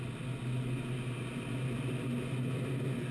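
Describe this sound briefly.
Airflow noise in a Twin Astir glider's cockpit during a cable launch.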